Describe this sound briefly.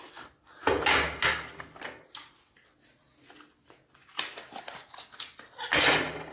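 Bars of soap handled and set down on a plate.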